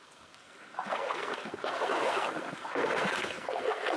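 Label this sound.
water splash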